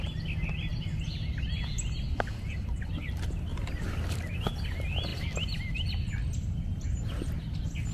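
Small birds chirping, many short rising-and-falling chirps repeating throughout, over a steady low rumble, with a few sharp clicks.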